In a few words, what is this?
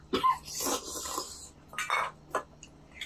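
cutlery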